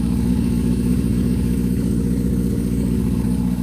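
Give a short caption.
A 1977 Honda CB400 Four's air-cooled inline-four engine idling steadily, started warm without the choke.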